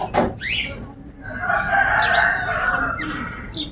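Rose-ringed parakeets give a few short, sharp rising squawks, and about a second and a half in a long drawn-out bird call of nearly two seconds, the loudest sound here, rings out.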